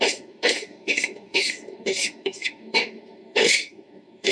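Spatula scraping banana bread batter out of a plastic mixing bowl in short, repeated strokes, about two a second, the loudest about three and a half seconds in.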